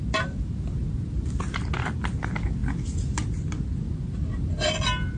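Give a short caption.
Scattered clicks and light knocks as a metal frying pan and a plastic water bottle are handled beside a camping stove, over a steady low rumble.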